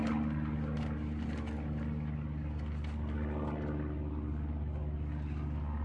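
A motor running at a steady, unchanging pitch, like an idling engine.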